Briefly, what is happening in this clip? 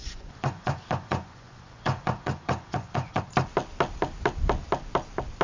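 A cleaver chopping garlic on a thick wooden chopping block.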